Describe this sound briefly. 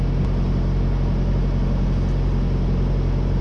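Steady low hum of an idling diesel truck engine, with diesel running from a pump nozzle into a plastic jerry can.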